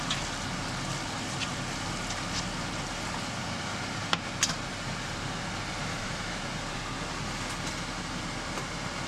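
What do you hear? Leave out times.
Spaghetti sizzling in a frying pan as it is tossed with kitchen tongs, with occasional sharp clicks of the tongs against the pan over a steady low hum.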